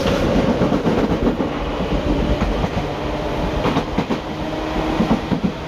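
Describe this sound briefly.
Seibu 2000 series electric train pulling away and accelerating.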